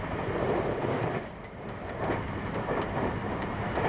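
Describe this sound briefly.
JR West 521 series electric train with Toshiba IGBT inverter drive running at speed, heard from inside the motor car: a steady rumble of wheels and motors with occasional rail-joint clicks.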